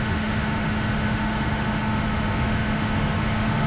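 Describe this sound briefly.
Electric motor and propeller of an RC model plane heard from its onboard camera: a steady whine of several held tones over a heavy rush of wind on the microphone.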